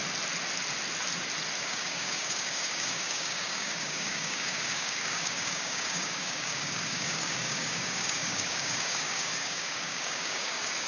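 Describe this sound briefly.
Heavy tropical-storm squall rain pouring steadily onto pavement, lawns and a shingle roof, with faint low rumbles swelling under it a couple of times.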